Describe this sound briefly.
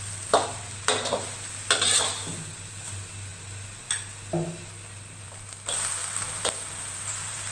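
Metal spatula scraping and knocking irregularly against a wok while scrambled egg, garlic and onion sizzle in hot oil.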